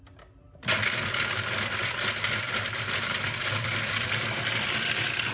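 Food processor motor switched on about half a second in and running steadily at speed, its blade grinding rolled oats and almonds into a fine meal.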